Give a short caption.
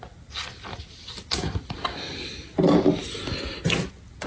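Trading cards and clear plastic card holders being handled.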